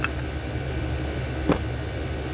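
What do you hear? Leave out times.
Steady low hum of background noise, with about six light clicks and taps of small carburetor parts being handled.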